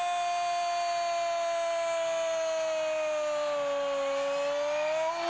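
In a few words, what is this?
commentator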